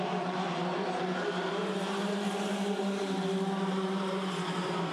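Several mini-truck engines racing together on a dirt oval, a steady drone of engine notes that waver up and down in pitch as the trucks work through the laps.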